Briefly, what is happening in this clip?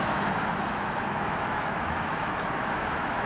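Steady distant rumble of a city outdoors, an even wash of background noise with no distinct events.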